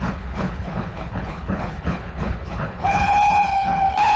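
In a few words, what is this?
steam locomotive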